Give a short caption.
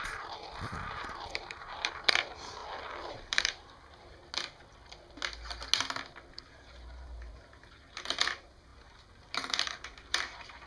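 Steel marbles rolling and clattering down a plastic marble run, an irregular run of sharp metallic clicks and rattles as they drop through funnels and knock against the track pieces.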